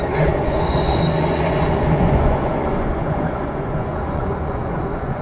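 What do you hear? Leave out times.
Steady road and engine noise of a moving car, picked up by a dashcam inside the cabin, with a constant low hum.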